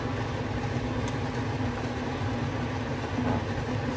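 Steady low hum under a pot of arroz caldo (chicken rice porridge) boiling on the stove as it is stirred with a plastic ladle.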